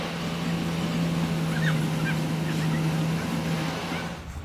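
Steady low engine hum from heavy construction machinery, over rough outdoor site noise, with a few faint short chirps; the hum stops about four seconds in.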